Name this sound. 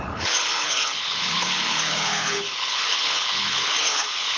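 angle grinder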